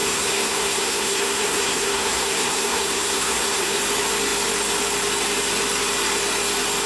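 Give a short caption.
Large vertical band sawmill running, its blade cutting lengthwise through a big log as it is fed past. A loud, steady machine noise with a constant whine.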